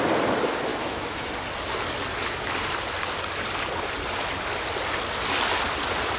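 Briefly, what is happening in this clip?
Sea water washing and breaking along the shore in a steady hiss that swells now and then.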